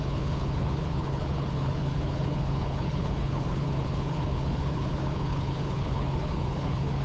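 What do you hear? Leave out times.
Helicopter engine and rotor running steadily.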